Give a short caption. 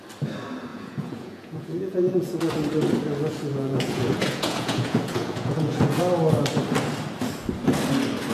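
Indistinct voices of people talking in a room, with a few sharp knocks.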